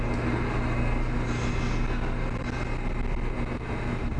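Seoul Line 2 subway train standing at an underground platform just after pulling in. Its equipment gives a steady low hum with a faint high whine.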